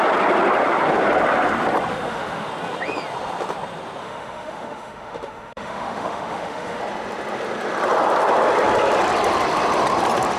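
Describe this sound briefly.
7¼-inch gauge miniature railway trains running on the track, wheels clattering over the rails.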